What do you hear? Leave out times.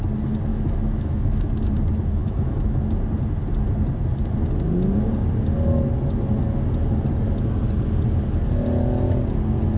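Cabin sound of a BMW 640d's twin-turbo straight-six diesel at motorway speed: a steady engine drone over heavy road and tyre rumble.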